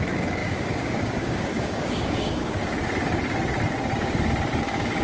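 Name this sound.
vehicle engine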